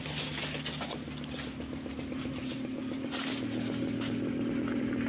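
Footsteps rustling through dry bamboo leaves and twigs, with a small engine droning in the background that grows louder from about three and a half seconds in.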